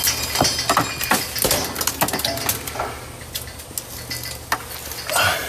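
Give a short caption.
Old honeycomb being worked loose from a soffit cavity and pieces dropping away: scattered crackles, scrapes and small knocks.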